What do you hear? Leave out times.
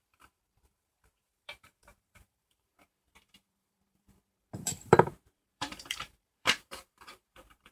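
Handling noise: scattered clicks and taps.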